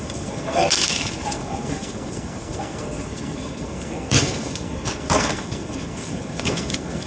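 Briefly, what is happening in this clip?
A football being kicked on the pitch.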